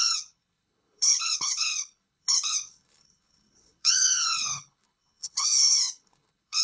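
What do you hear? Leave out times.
Squeaky rubber toy ball squeezed by hand, giving a series of high squeaks.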